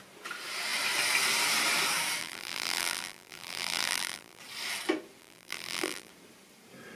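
Model train running on the layout's track: a rasping mechanical whirr of motor and wheels that swells and fades in surges about once a second, dying away about five and a half seconds in.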